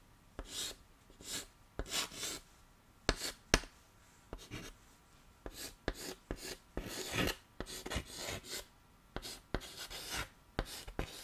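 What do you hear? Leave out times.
Chalk writing on a small green chalkboard close to the microphone: short scratchy strokes in quick irregular runs.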